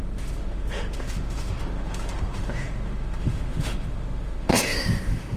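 Ford Mustang idling, heard from inside the cabin, with scattered small clicks and one short loud burst of noise about four and a half seconds in.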